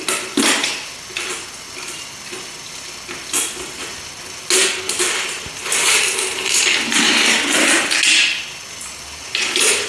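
Malamute puppy licking and chewing at an emptied plastic peanut butter jar, the jar knocking and scraping against concrete. The noises come in fits and starts: a few sharp knocks, with the busiest stretch of scraping and chewing in the middle.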